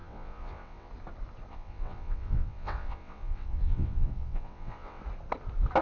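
Footsteps on bare rock, with a few sharp scuffs and clicks, over a low rumble on the microphone that grows heavier after about two seconds.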